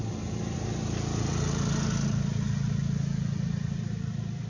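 An engine running steadily with a low hum that swells about two seconds in, then eases off.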